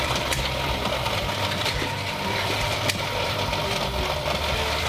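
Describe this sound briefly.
Battery-powered motor of a toy car playset running steadily, with constant plastic rattling and many small clicks from the track.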